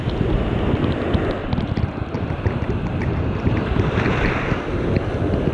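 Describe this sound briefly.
Ocean waves breaking on rocks, with seawater rushing and foaming around them close by, and wind buffeting the microphone.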